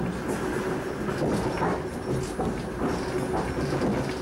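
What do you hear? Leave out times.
Suburban passenger train running at speed, heard from inside the carriage: a steady rumble of wheels on rail with irregular clacks over the rail joints and a steady hum underneath.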